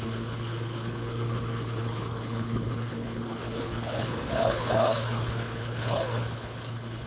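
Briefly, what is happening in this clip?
Small gasoline lawn-care engines running steadily, a zero-turn riding mower cutting grass among them, with a constant low drone.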